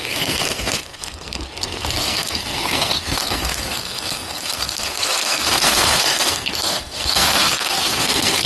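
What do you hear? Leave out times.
Dense crackling and rustling, like dry material being crumpled or trodden.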